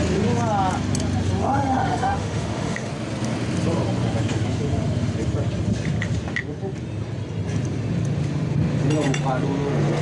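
Motorcycle clutch plates, steel and friction discs, clinking lightly against each other as they are handled and stacked onto the clutch hub: a few scattered metallic clicks over a steady low hum. A voice is heard briefly about half a second in and again near the end.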